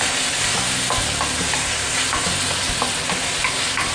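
Chopped tomato with garlic and ginger sizzling in hot oil in a stainless steel wok, stirred with a wooden spatula that knocks and scrapes lightly against the steel two or three times a second.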